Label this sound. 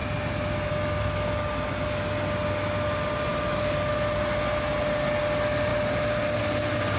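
engine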